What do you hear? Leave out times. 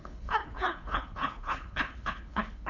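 A woman laughing hard.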